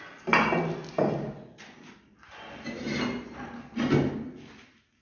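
Fired clay bricks stacked by hand without mortar, clunking against one another as they are set in place: several sharp knocks, the loudest about half a second in, about a second in and about four seconds in.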